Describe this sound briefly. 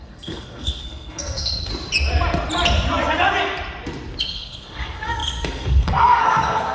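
A soft volleyball rally in a gymnasium: the ball is hit back and forth with repeated short slaps and thuds that echo in the hall. Players call out and talk throughout.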